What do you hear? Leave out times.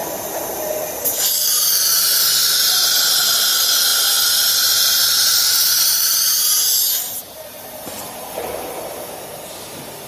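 Automatic tool change on a CNC router's carousel tool changer: a couple of sharp pneumatic clicks.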